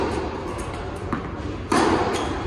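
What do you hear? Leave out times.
Tennis ball hit back and forth with rackets in an indoor tennis hall.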